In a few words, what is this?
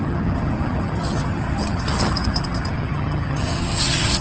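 aerosol spray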